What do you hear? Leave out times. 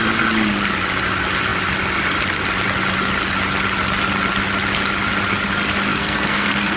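Small 150 cc Yamaha motorcycle's single-cylinder engine running steadily at highway cruising speed, with wind and tyre noise from the wet road.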